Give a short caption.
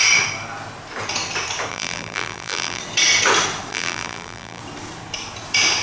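Sharp slaps or taps of a hands-on massage: four loud strikes among several softer ones, irregularly spaced, each fading quickly.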